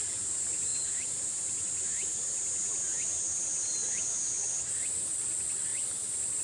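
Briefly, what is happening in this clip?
Summer cicadas buzzing in a steady, high-pitched chorus.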